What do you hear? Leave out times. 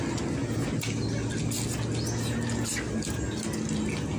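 Close-up eating sounds: chewing and lip-smacking of fried chicken eaten by hand, with a few sharp clicks from fingers and plates.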